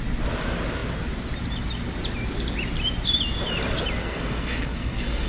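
Outdoor field ambience: a bird calling in quick chirps and short gliding whistles, mostly in the middle and again near the end, over a steady high insect drone and a low rumble.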